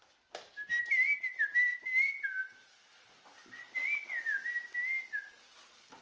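A man whistling a short tune with his lips, in two phrases of quick, wavering notes: one starting about a second in, the second about four seconds in.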